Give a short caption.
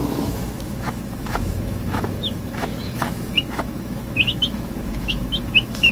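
Two-week-old chicks (pullets) peeping: many short, high chirps, scattered and coming in flurries.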